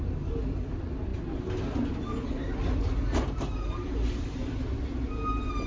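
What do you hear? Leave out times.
Tatra KT4D articulated tram running along the track, heard on board: a steady rumble of wheels on rails.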